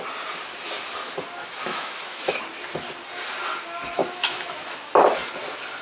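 Hands and a wooden rolling pin working noodle dough on a floured countertop: soft scattered knocks and rubbing, with one louder knock about five seconds in.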